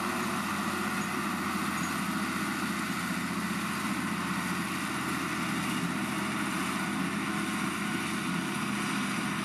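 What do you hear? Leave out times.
Belarus MTZ 1221.2 tractor's six-cylinder turbodiesel running steadily under load while it pulls a mounted reversible plough through the soil.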